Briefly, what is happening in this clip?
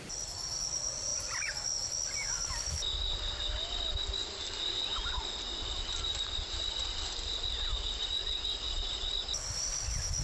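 Insects calling steadily in high, even tones, with a few short bird chirps over them and a low rumble of wind on the microphone.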